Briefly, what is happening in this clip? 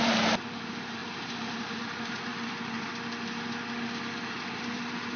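Claas Jaguar 970 self-propelled forage harvester chopping standing maize: a steady, heavy machine drone with a held whine and the crunching of stalks going through the chopper, with the tractor pulling the trailer alongside.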